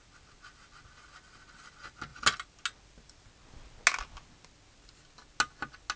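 Screws being undone from the unit's case with a screwdriver: scattered sharp clicks and small metallic clinks, the loudest about two and a half and four seconds in, with a quicker run of light clicks near the end.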